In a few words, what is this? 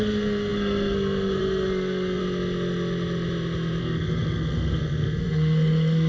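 motorcycle engine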